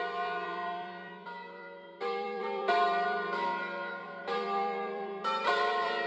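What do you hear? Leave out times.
Five church bells cast by Angelo Ottolina of Bergamo in 1957, swung on wheels, starting a solemn peal.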